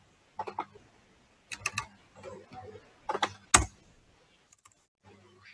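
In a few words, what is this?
computer keyboard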